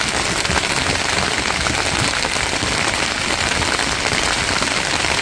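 Steady rain falling, with a dense scatter of small drop ticks.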